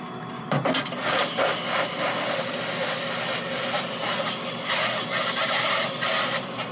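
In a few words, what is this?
pouring glaze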